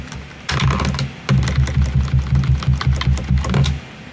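Computer keyboard typing: a quick, even run of keystrokes that starts just under a second in and stops about a second before the end.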